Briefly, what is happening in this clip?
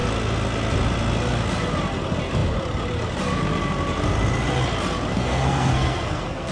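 Vehicle engines running during a winch recovery: a Nissan Navara hung up on its sills being pulled backward by a Polaris General side-by-side's winch. A whine rises and falls a few times over the steady engine sound.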